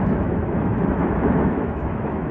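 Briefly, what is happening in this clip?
Yasur volcano erupting.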